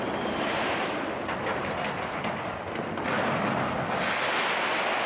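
Fireworks going off in a rapid, continuous barrage of booms and crackles, swelling louder about three seconds in.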